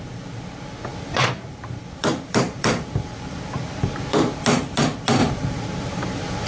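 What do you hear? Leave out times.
Wooden mallet driving a glued dowel into a drilled hole in a small piece of wood.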